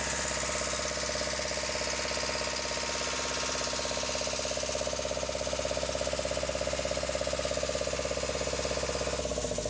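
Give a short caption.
JCB JS130 LC excavator's diesel engine running steadily at raised revs.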